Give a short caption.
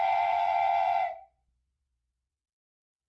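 Darjeeling Himalayan Railway B-class steam locomotive's whistle.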